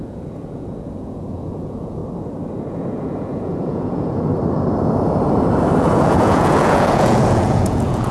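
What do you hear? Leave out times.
Car driving on a dirt road.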